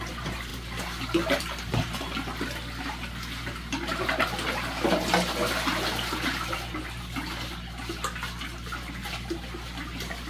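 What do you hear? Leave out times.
Stainless steel bowls being washed by hand in a large steel basin of water: water sloshing.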